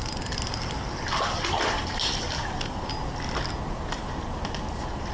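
Hooked crappie splashing at the water's surface as it is pulled out, a few quick splashes about a second and a half to two seconds in.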